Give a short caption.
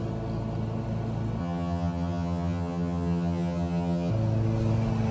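Ferris Z1 36-inch stand-on mower's engine running steadily under mowing load, a constant low drone that holds its pitch.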